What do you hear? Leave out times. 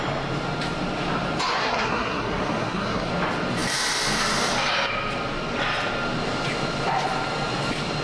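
Steel railing spindles and bars clanking and knocking as they are handled and worked on, over a steady loud fan-like shop hum.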